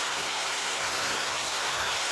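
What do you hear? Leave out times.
Steady rain falling, a soft, even hiss with no other distinct sound.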